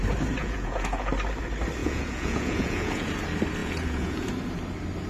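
Front loader's diesel engine running under load while its bucket digs into and lifts a load of coal lumps, with scattered clattering knocks of coal against the steel bucket and other lumps.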